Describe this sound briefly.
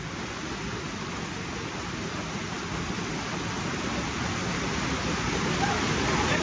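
Steady rushing noise of running water, slowly growing louder.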